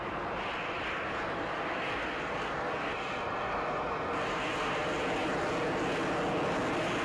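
The twin Pratt & Whitney F119 turbofan engines of a USAF F-22 Raptor give a loud, steady jet roar as the fighter flies overhead. The roar grows slowly louder toward the end.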